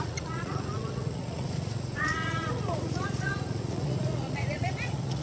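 Short, high-pitched squeaky calls that curve up and down, from the macaques. The loudest is a strong call about two seconds in. Under them runs a steady low hum.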